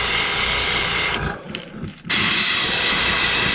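Airbrush spraying paint with a steady hiss; the trigger is let off about one and a half seconds in, the hiss stops abruptly, and it starts again a second later.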